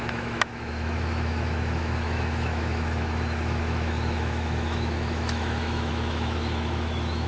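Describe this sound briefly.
Steady engine drone running without a break.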